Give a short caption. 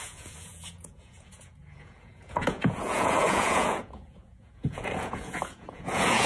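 Rummaging through Christmas decorations.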